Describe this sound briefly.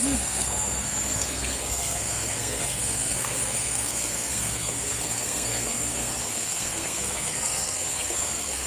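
Shallow river water running and trickling over rocks.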